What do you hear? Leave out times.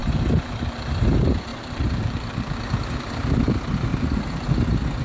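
Iveco Trakker 360 concrete mixer truck's diesel engine idling steadily, with wind buffeting the microphone in uneven low gusts.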